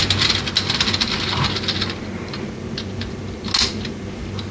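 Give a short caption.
Lego Technic plastic gears and drivetrain clicking and rattling in bursts as the chassis is rolled by hand.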